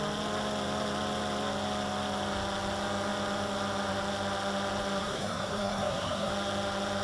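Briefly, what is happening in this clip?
DJI Phantom 2 quadcopter's electric motors and propellers whining steadily.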